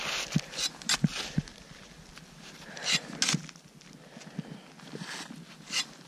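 Crampons kicking into steep snow and ice-axe placements while downclimbing: irregular crunching knocks in small clusters over a soft rustling hiss.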